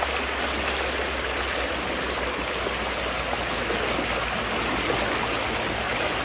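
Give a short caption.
Water rushing through a breach in a beaver dam of sticks and clay, a steady gush of strong current under high water pressure.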